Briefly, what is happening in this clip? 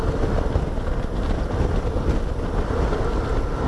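Motorcycle engine running steadily at cruising speed, with heavy wind rushing over the microphone in a strong crosswind.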